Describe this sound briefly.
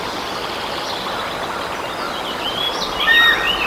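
Wild songbirds chirping and singing on and off over a steady outdoor hiss.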